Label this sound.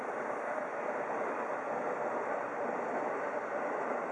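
train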